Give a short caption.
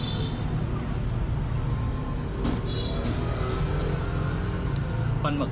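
Steady road traffic rumbling past.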